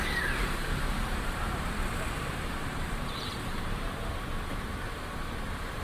Wenhua S. Rd., Puzi City, Chiayi County - At the intersection
At the intersection, Convenience store, Bird call, Traffic sound
Binaural recordings, Sony PCM D100+ Soundman OKM II